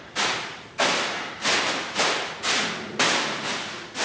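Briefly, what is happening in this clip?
A large clear plastic bag whipped and flung through the air, each swing a sudden sharp swish of the plastic.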